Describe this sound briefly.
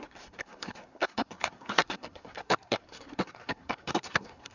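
Upholstery staples being pried out of a golf cart seat's edge with a flathead screwdriver.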